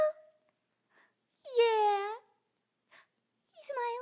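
Yorkshire terrier whining in three drawn-out, high-pitched moans that bend in pitch, the longest in the middle, an excited greeting, with faint sniffs between them.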